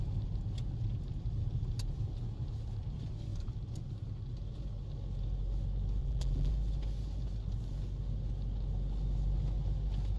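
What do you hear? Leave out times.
Car driving uphill, heard from inside the cabin: a steady low rumble of engine and tyres that swells now and then, with faint light clicks and rattles from inside the car.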